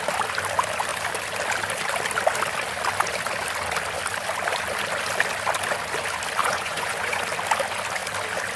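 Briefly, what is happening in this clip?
Running water babbling steadily, a dense run of small trickles and splashes.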